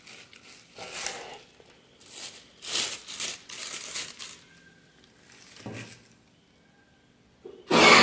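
Clear plastic packaging bags rustling and crinkling in irregular bursts as the wrapped metal stand is handled, with the loudest rustle about seven and a half seconds in as it is laid back on the table.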